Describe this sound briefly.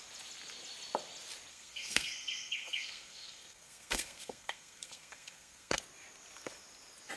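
Forest ambience.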